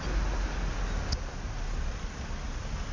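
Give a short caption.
City street traffic noise: a steady low rumble of cars.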